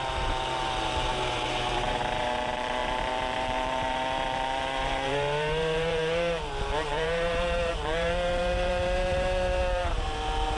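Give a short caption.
Small two-stroke scooter engine running under way, its pitch climbing and falling with the throttle.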